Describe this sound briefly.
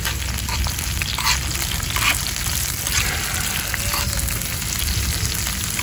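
Hot oil sizzling steadily in a cast-iron wok as lemongrass stalks and sliced red chillies fry in it, stirred with a metal ladle that knocks against the pan now and then.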